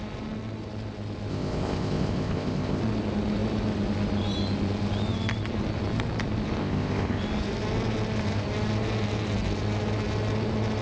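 Hexacopter's motors and propellers humming steadily in flight. Around the middle, brief whistles and two sharp pops as its firework rockets fire.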